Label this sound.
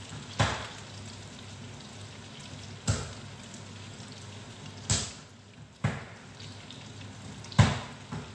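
frying food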